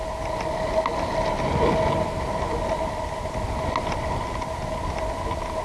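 Steady machine hum with a faint whine, and two sharp knocks about three seconds apart.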